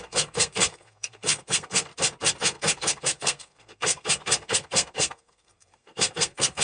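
Simson SR50's two-stroke 50 cc engine being cranked over without catching: a fast, even rasping chuff about five times a second, in four runs with short pauses between them. It is a failed start attempt with the spark too weak, which the owner suspects comes from a failing ignition condenser.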